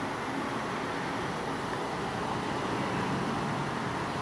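Steady rumble of distant city traffic, even and unbroken, with no thunder or other sudden sound.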